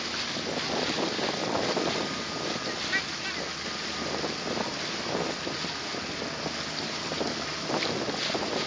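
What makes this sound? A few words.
wind and water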